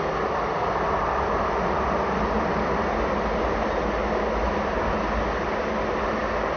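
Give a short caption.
Interior running noise of a Siemens U2 light rail car in motion.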